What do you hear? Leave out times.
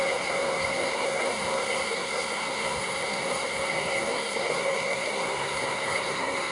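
Coido 12-volt portable air compressor running steadily while inflating a car tyre, its pressure climbing from about 21 to 41 psi.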